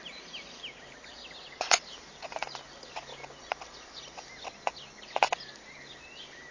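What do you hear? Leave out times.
Small birds chirping on and off, with a few sharp clicks.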